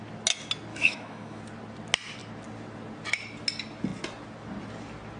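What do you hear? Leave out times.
Metal spoon stirring in a ceramic bowl, clinking and scraping against its sides.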